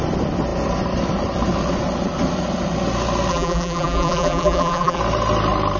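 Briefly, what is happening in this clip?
Diesel engine of a JCB 3DX backhoe loader running steadily.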